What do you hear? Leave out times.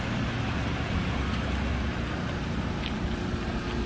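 Chevrolet ambulance van's engine running as it drives out of the station bay.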